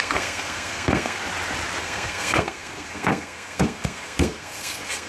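Yamaha XT250 seat being pushed and knocked down onto its mounts: about six dull thumps spread over a few seconds, the loudest near the end, as it seats into place.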